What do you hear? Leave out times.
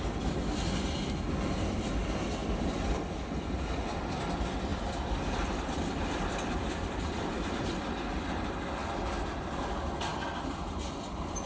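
Freight train tank cars and covered hopper cars rolling past: a loud, steady rumble of steel wheels on rail, with occasional clicks of wheels over the rail joints.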